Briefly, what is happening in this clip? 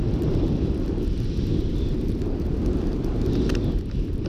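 Wind buffeting a worn action camera's microphone during a snowboard run through powder, a steady low rumble, with the hiss of the board sliding over snow.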